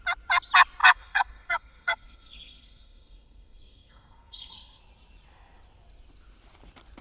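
Turkey mouth call blown aggressively, cutting like an excited hen: a run of about nine sharp, loud notes over roughly two seconds, sent out to strike a gobbler.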